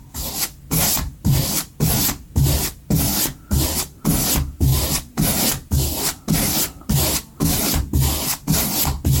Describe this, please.
Sound effects > Objects / House appliances
OBJMisc-Samsung Galaxy Smartphone, CU Paintbrush, Brushing Nicholas Judy TDC
A paintbrush brushing.
foley, Phone-recording